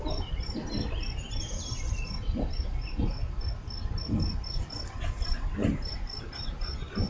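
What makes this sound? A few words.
cricket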